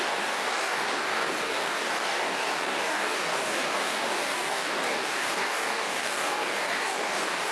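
A waterfall's steady rushing noise of falling water, even in level throughout.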